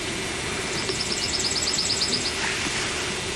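A songbird's rapid, high trill: a run of about a dozen short notes, around nine a second, lasting about a second and a half, faint over a steady hiss.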